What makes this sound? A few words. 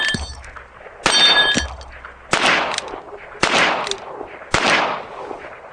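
revolver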